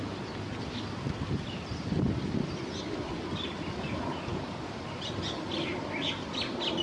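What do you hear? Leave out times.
Small birds chirping in a rapid string of short calls over a steady low rumble of outdoor background noise.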